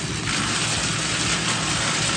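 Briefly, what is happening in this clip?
Wood chippers running and shredding branches: a steady engine drone under a rough, noisy chipping sound that changes abruptly several times.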